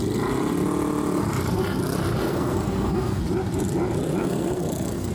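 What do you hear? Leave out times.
Classic Japanese four-cylinder motorcycles idle and pull away one after another, their exhausts running as a steady engine hum.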